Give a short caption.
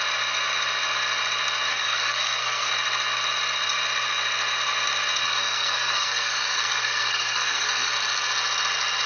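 Sieg X2 mini-mill's motor and geared spindle running steadily at about 1000 RPM: a steady whine with several held tones.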